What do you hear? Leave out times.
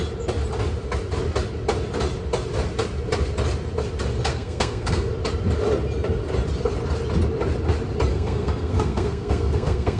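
Kawasaki R211A subway car running on the track.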